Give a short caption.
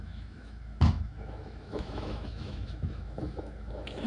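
Tarot cards being drawn and handled.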